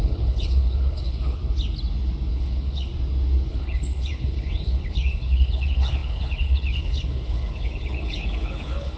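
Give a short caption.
New York City subway train running through the station with a steady deep rumble and scattered wheel clicks.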